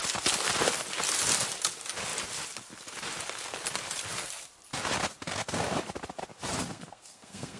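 Footsteps crunching through snow while dry twigs and bare branches crackle, snap and scrape against clothing and a backpack as a person pushes through a thicket. The crunching and crackling is irregular, with a short lull about halfway.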